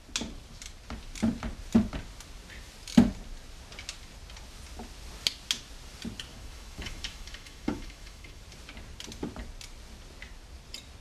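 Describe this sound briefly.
Hand tools and metal engine parts clinking and knocking at irregular intervals as someone works at the front of a 4.6 V8 engine during timing chain removal.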